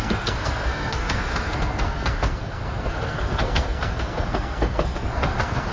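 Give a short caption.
Romney, Hythe and Dymchurch Railway 15-inch gauge train running along the track: a steady rumble with the wheels clicking over the rail joints.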